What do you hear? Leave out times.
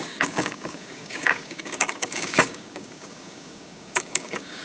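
Irregular metallic clicks and clinks in clusters.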